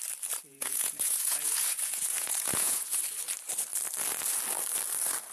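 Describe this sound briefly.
Dry leaf litter and corn husks rustling and crackling close to the microphone as they are handled, an irregular run of crinkles and small snaps.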